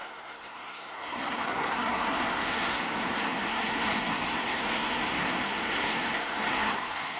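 Diesel engine of an eight-wheeled off-road trial truck pulling hard up a steep rocky climb. The revs build about a second in, hold steady under load, then ease off near the end.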